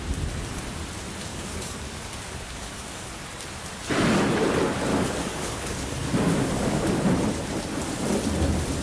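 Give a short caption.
Thunderstorm: steady rain with rolling thunder.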